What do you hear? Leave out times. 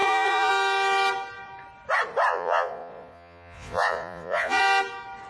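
Car horn blaring in long steady blasts and short toots, sounded by a dog pawing at the steering wheel from the driver's seat, with the dog's sharp barks in between.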